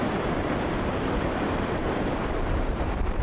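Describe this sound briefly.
Whitewater rapids of the St. Francis River rushing over rocks at high water: a steady, loud rush, with wind buffeting the microphone.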